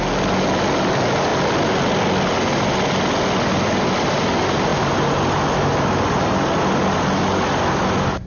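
A steady, loud rushing noise that cuts off suddenly near the end, followed by a few sharp clicks and knocks.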